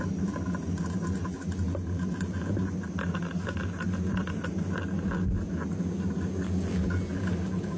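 A giant paper hornet nest being broken open with gloved hands, with scattered crackles, over a steady low drone.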